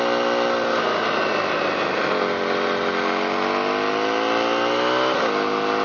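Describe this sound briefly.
Motorcycle engine running at road speed under a steady rush of wind. Its pitch falls and climbs back again a few times as the throttle is eased off and reopened.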